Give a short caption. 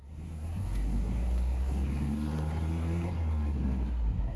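Car engine and road noise heard from inside the cabin while driving, a steady low hum.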